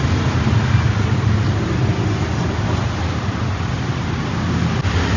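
Steady low engine hum, with a haze of wind noise on the microphone.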